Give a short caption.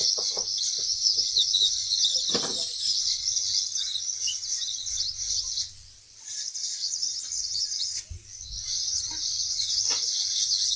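Hot-air rework station blowing at half airflow and 500 degrees to melt hot glue on a laptop hinge mount.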